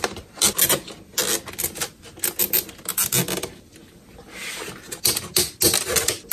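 Irregular plastic clicks and rubbing as zip ties are fastened around light-kit wires on a hard plastic RC truck body, with a few sharper clicks near the end.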